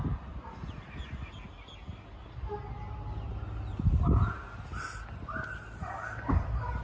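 Several short animal calls in the second half, over a low steady outdoor rumble, with a low thump about halfway through that is the loudest sound.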